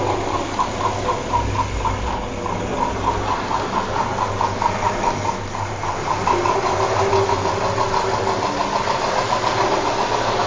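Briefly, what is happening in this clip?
Hornby R150 B12 model steam locomotive running on its track. Its small electric motor whirs, and its built-in chuffing feature makes a quick, even rhythm of chuffs.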